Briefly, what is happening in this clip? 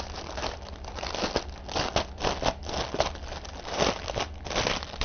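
Clear plastic bag of small diamond painting drill packets crinkling and rustling as hands handle it and pull it open, in irregular crackly bursts.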